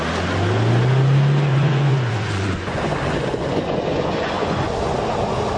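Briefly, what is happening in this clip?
Toyota Hilux pickup's engine running at low, steady revs as it crawls over rocks.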